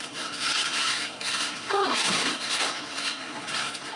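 Scuffling and rubbing of wrestlers' bodies and clothes against the ring mat, in several short noisy bursts, with a brief falling-pitched sound about two seconds in.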